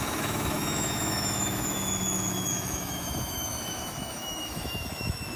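Logik L712WM13 front-loading washing machine winding down from its 1200 rpm spin: the motor whine falls steadily in pitch as the drum slows, and the low drum rumble drops away about three seconds in.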